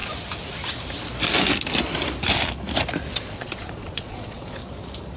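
Leaves and twigs rustling and brushing close against the phone as it pushes through foliage, with two louder rustles about one and two seconds in, and a few small clicks.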